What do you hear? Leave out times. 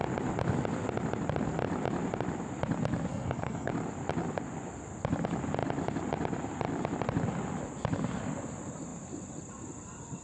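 Aerial fireworks: a few scattered pops.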